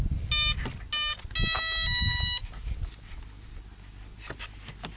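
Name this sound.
speed controller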